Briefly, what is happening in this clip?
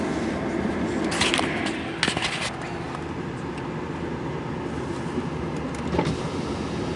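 Steady hum of a car idling, heard from inside the closed cabin.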